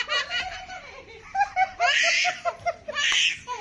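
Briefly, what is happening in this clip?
Several people laughing hard in quick repeated ha-ha bursts.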